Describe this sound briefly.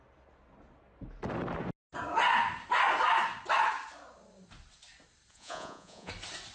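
Small dog barking, about four quick high barks.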